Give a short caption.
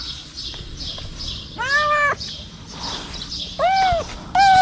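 Cats meowing.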